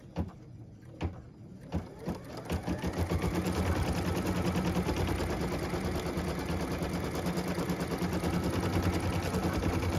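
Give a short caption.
Computerized embroidery machine: a few separate clicks.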